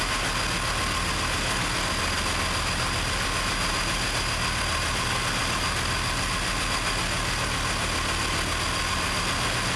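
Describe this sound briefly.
A boat's engine running steadily under way: a low, even rumble with a faint steady whine above it and no change in speed.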